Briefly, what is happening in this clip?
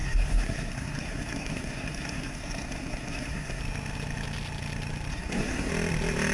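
2003 Honda CRF450R's single-cylinder four-stroke engine running on the trail.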